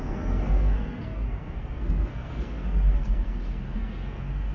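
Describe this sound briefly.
City street ambience with car traffic going by and a steady low rumble.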